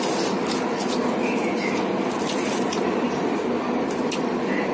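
Close-up chewing of eggplant: wet mouth smacks and sharp clicks at irregular moments, over a steady background noise.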